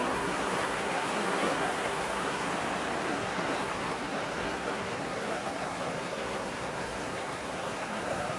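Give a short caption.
Raw wastewater rushing steadily through the bar-screen channel of a treatment plant's pre-treatment unit, a constant turbulent flow.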